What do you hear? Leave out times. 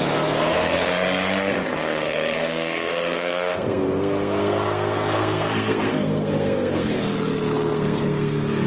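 Classic racing motorcycle engines at full throttle. The pitch rises as they accelerate and drops back at each gear change.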